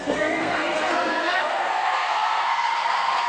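Theatre audience laughing and chattering, many voices at once, swelling up about a third of half a second in and then holding steady.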